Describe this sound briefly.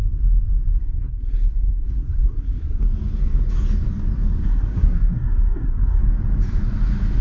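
Steady low rumble and hum of the car ferry's engines, heard inside a passenger cabin, with a few brief soft rustles of handling.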